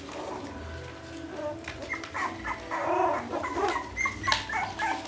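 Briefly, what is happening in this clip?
Young beagle puppies whining and yelping, several high cries that slide down in pitch and repeat on and off.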